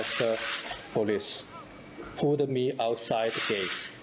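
A man speaking in short phrases with pauses, over a rubbing, scuffing noise.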